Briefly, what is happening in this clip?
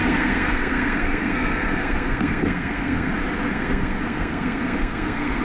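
Steady rush of wind and passing street traffic on a cyclist's chest-mounted camera.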